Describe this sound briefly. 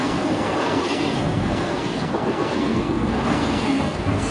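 Double-stack intermodal freight train rolling past at close range: the steady rumble and clickety-clack of the well cars' wheels over the rail joints.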